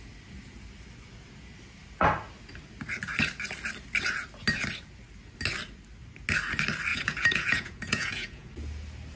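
A metal spoon stirring and scraping around a ceramic bowl, mixing dried basil into the liquid, with one sharp clink about one and a half seconds in and then several bursts of clinking and scraping that stop shortly before the end.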